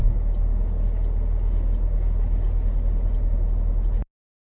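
A car's engine and road noise, a steady low rumble heard from inside the car, with a sharp knock at the very start. The sound cuts off suddenly about four seconds in.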